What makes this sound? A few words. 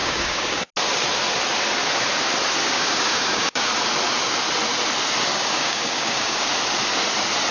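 waterfall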